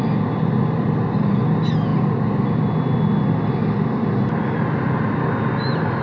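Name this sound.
cargo ship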